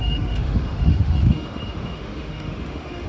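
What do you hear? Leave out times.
City street ambience: road traffic running past.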